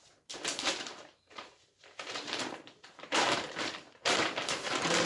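Glossy plastic shopping bag rustling and crinkling as it is unfolded and shaken out: a run of short crackly bursts, louder in the second half.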